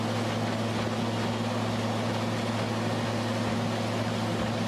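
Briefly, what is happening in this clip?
Heavy diesel engine of a mobile scrap shredder running steadily under load as a car is fed in, a loud even low drone.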